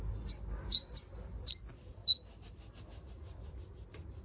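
A metal mesh screen door squeaking six times, short sharp high squeaks at the same pitch over about two seconds, followed by a few faint clicks.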